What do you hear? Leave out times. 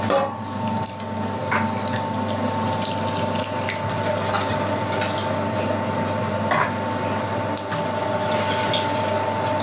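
Electric meat grinder running with a steady whine while salted lean pork is pushed through a 4–5 mm plate. The metal pusher and feed tray clink and knock now and then.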